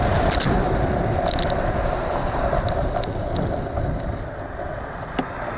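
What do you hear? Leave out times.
Riding noise from a custom dual-motor 48 V Xiaomi M365 electric scooter: a steady rush of wind and road rumble with scattered rattles and knocks over bumps.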